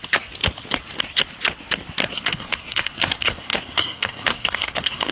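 Running footsteps on a paved path: a quick, even patter of sharp steps, about five or six a second.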